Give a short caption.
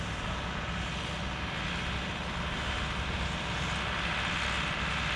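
Case International tractor's diesel engine running steadily as it pulls a mounted plough.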